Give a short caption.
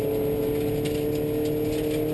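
Subaru rally car's flat-four engine under hard throttle, heard from inside the cabin.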